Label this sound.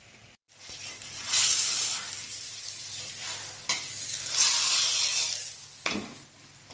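frying roti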